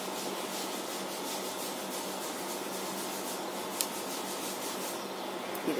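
Hair rubbing and rustling as a Remington flat iron is drawn down a section of long hair and fingers comb through it, over a steady low hum. A sharp click about four seconds in, and a short low bump about five and a half seconds in.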